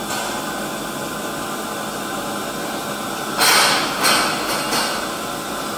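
Large CNC mill-turn machine running with a steady mechanical hum and hiss. About three and a half seconds in come three short hissing bursts, the first the loudest.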